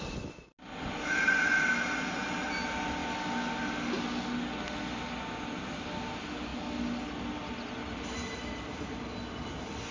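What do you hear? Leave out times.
Sanyo Electric Railway 3000 series electric trains running at a station.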